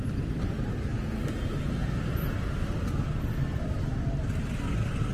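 Busy street ambience: a steady low rumble of vehicle traffic with faint voices of people around.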